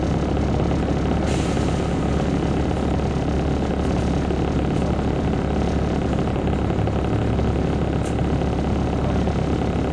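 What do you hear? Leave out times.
Caterpillar C13 ACERT diesel engine of a 2007 MCI D4500CL coach running steadily with a low drone, heard from on board.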